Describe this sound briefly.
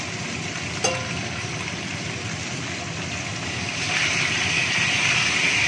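Flour-dusted fish pieces sizzling in hot oil in a wok.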